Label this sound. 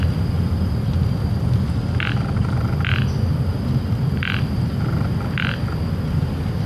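animal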